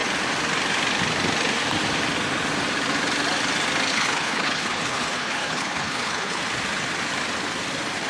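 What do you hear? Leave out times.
Steady rush of breaking surf and wind with a low engine drone from fishing boats' motors underneath.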